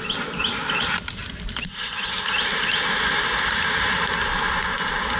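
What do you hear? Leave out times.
Charcoal briquettes clattering as they are poured from a paper bag into a metal chimney starter.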